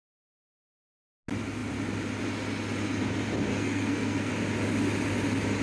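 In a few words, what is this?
crane engine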